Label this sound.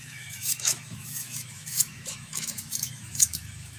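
knife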